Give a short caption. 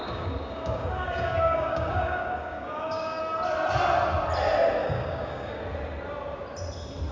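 Volleyball serve and rally on a gym court.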